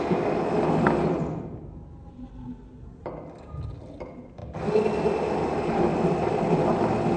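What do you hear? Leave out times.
Stainless-steel stick blender running in a glass jar, blending olive oil with a lye (drain-opener) solution as the soap batter starts to thicken.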